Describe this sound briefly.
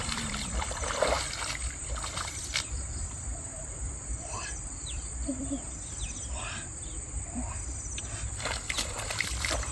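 Footsteps in sandals splashing and sloshing irregularly through shallow muddy water, over a steady high-pitched insect drone.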